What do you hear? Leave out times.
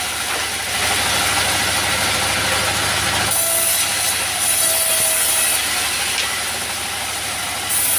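Engine-driven bandsaw sawmill running steadily.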